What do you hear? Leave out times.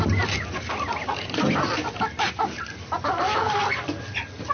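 Flock of domestic chickens clucking, a busy run of short calls, with scattered knocks among them.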